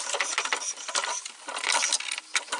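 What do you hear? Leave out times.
Mini tubing cutter being turned round and round a copper water pipe, played back sped up: a fast, continuous run of clicking and scraping as the cutting wheel scores through the copper.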